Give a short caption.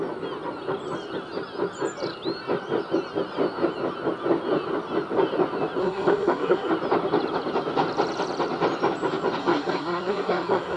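Steam locomotive working a train, its exhaust chuffing in a rapid, even rhythm that grows louder as it approaches.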